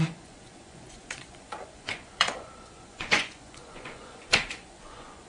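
Plastic SATA data-cable plug clicking and knocking against a hard drive's broken SATA data port as it is pressed on and wiggled. About six sharp, irregular clicks, the loudest a little before the end.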